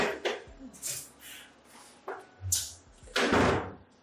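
An interior door being opened and shut, in a run of short handling noises. There is a dull low thump a little before three seconds, and the loudest noise comes near the end.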